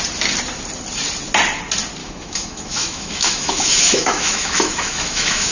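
A few light clicks and knocks at irregular moments over a faint hiss: hands handling a rotary polisher, its foam pad and a bottle of polish while the machine is switched off.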